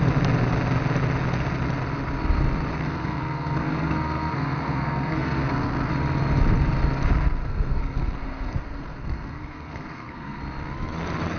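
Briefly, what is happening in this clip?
Tricopter's three electric motors and propellers whirring steadily, close to the camera mounted on the frame, with a high whine that wavers in pitch over a low hum; the propellers are unbalanced.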